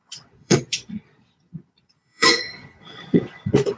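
A few light taps and knocks, then a loud sharp clink about two and a half seconds in that rings on briefly, followed by softer knocks.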